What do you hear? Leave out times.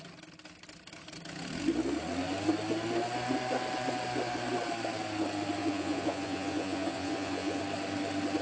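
Old Evinrude two-stroke outboard motor, its carburetor freshly cleaned, pull-started by its cord.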